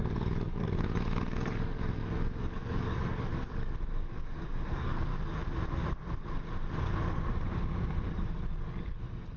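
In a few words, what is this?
motorcycle engine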